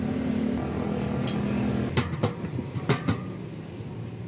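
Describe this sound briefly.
A motor vehicle's engine runs close by with a steady low hum.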